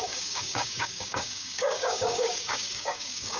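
A spatula scraping and tapping irregularly against a non-stick frying pan as flour and butter are stirred together into a roux over heat, with a light sizzle.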